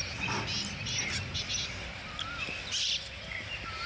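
Birds chirping: short, scattered calls, some of them quick rising-and-falling whistled notes, over a steady low background noise.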